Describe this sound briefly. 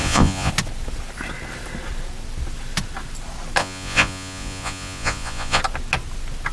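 Scattered plastic clicks and taps, with a few louder knocks, as a Ford pickup's sun visor and its mount are handled and fitted against the roof, over a steady low hum.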